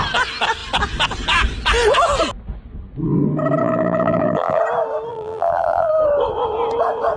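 A startled dog yelping in a quick run of short, high cries that rise and fall, about two and a half seconds long. A second later comes a long, wavering tone that glides slowly in pitch.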